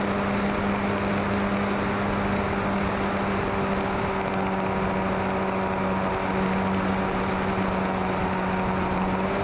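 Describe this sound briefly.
Maxi Swift RC flying wing's motor and propeller heard from the onboard camera, a steady drone with a rushing haze.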